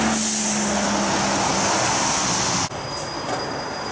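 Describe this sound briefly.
Heavy logging trucks' diesel engines pulling away and passing, with tyre hiss on a wet road.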